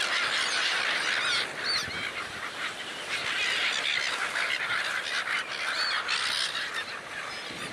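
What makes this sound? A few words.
seagull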